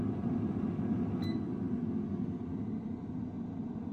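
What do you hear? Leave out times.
Cosori air fryer running with a steady whir.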